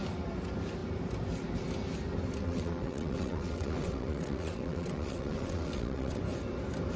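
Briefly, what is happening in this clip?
Automatic pre-coating film laminating machine running steadily: a continuous mechanical hum from its rollers and drive, with a fast, even ticking over it.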